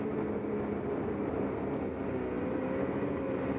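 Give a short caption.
Snowmobile engine running steadily at trail-riding speed, heard from the rider's seat over a steady rush of noise.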